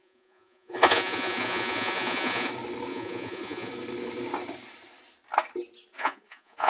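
General Electric washing machine's motor driving the transmission through the belt and pulley on the spin cycle. It starts abruptly about half a second in with a clatter, runs with a steady rattling whir for about four seconds, then winds down. A few sharp knocks follow near the end, over a faint steady hum.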